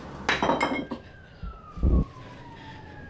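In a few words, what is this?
siren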